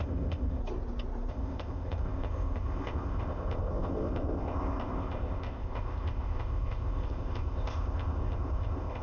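Semi-truck's diesel engine and road noise heard inside the cab, a steady heavy rumble as the truck pulls through a turn, with the turn signal ticking evenly until near the end.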